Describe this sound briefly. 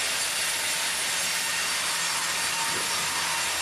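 Industrial sawmill line running, with band saws cutting through logs: a steady, loud noise of saws and machinery.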